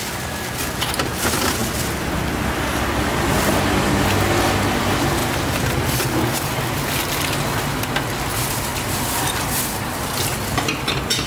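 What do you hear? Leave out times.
Metal ladle and wire noodle strainer clinking against a steel stockpot, in short scattered knocks, over a steady rush of road traffic.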